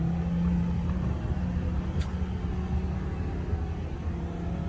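Off-road 4x4's engine running steadily. A single short click comes about two seconds in.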